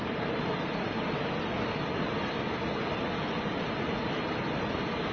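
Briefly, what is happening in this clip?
Steady rushing of river water: an even noise with no distinct events.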